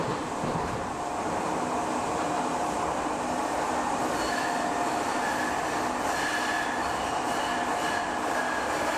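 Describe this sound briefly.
Siemens S200 light rail car running through a tunnel, heard from inside the car: a steady rumble of wheels on rail with a whine that slowly falls in pitch.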